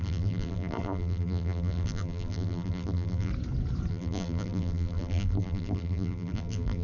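People eating soup from bowls with chopsticks: a sharp clink of utensil on bowl about a second in, then scattered lighter clinks and slurps, over a steady low rumble.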